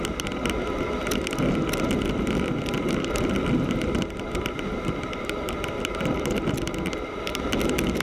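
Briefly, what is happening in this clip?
Studded-tyre bicycle rolling steadily over snow on frozen lake ice: a continuous rolling rumble with many small clicks and rattles throughout.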